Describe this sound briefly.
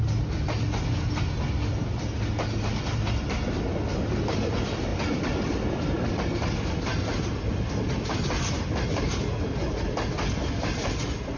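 Passenger coaches of the Pak Business Express passing close by at speed, wheels clattering over the rail joints in a steady run of clicks and rumble.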